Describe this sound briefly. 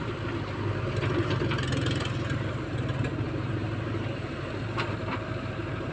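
JCB 3DX backhoe loader's diesel engine running under working load while the backhoe digs soil. Its note swells and eases in stretches as the hydraulics work, with a few sharp knocks.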